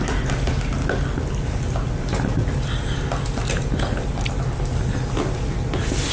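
Dogs gnawing on chew sticks: irregular small clicks and crunches of teeth on the chews, over a steady low hum, with a brief rustling hiss near the end.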